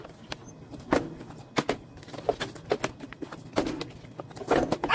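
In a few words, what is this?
knocks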